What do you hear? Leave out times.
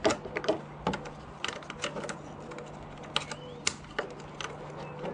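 Irregular small clicks and taps of hands handling a voltmeter and its mounting bracket around a motorcycle's ignition lock, about a dozen scattered knocks over a faint steady hum.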